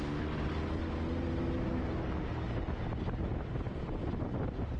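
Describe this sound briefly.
Side-by-side UTV engine running under way, revving up and easing off several times, over a steady rushing wind noise on the microphone.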